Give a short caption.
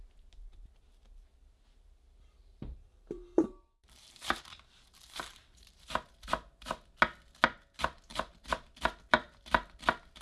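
Chef's knife chopping green onions on an end-grain wooden cutting board.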